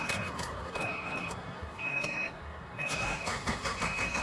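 A car's warning chime beeps steadily about once a second. About two and a half seconds in, the starter begins cranking the 2009 Subaru Forester's 2.5 L EJ253 flat-four with a quick, even rhythm. The engine does not fire because the fuel pump relay is pulled; this is a no-start crank to push oil through a freshly installed engine.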